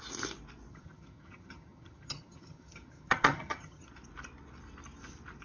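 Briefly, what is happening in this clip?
Close-up eating sounds: chewing and crunching kimchi.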